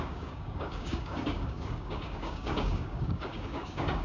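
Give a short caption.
Ichibata Electric Railway 7000 series electric train running at speed, heard from inside the passenger car: a steady rumble with frequent clicks and knocks of the wheels over the rails.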